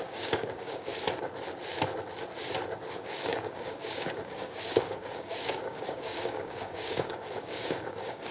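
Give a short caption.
Samsung EcoBubble front-loading washing machine tumbling a wash with its door open.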